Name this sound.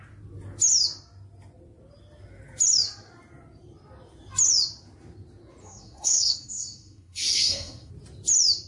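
white-eye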